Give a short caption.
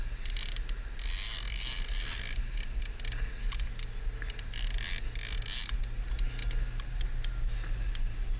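Fishing reel clicking rapidly and continuously under the load of a hooked Samson fish on a bent rod, over a steady low hum.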